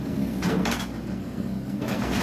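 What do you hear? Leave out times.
Excavator diesel engine running steadily under hydraulic load as its shear attachment chops up steel roo bars, with several sharp metallic crunches and cracks as the jaws bite and scrap clatters.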